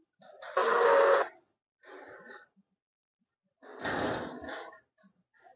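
A person breathing out heavily close to the microphone: a loud breath about a second in, a fainter one just after, and another heavy breath about four seconds in.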